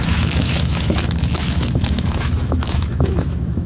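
Crinkling and rustling handling noise with scattered irregular clicks, close to the microphone of a handheld phone that is being moved about.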